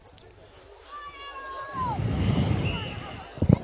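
A long, high-pitched shout from a distant voice on or around the hurling pitch, held and then falling away at the end, followed by a low rumble and a sharp knock near the end.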